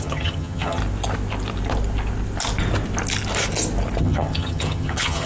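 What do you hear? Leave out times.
A person eating close to the microphone: irregular bites and wet chewing, with many short crackly clicks, over a steady low hum.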